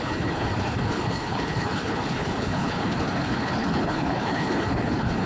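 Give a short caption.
Steady, distant rumble of an Airbus A340-200's four CFM56 jet engines on final approach.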